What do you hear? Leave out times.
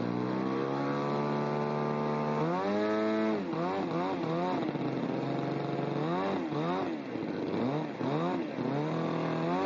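Model aircraft engine running steadily.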